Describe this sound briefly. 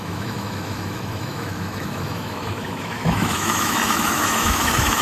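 Siemens Siwamat XS 1060 front-loading washing machine running through its wash cycle, the drum motor humming as the drum turns the wet laundry.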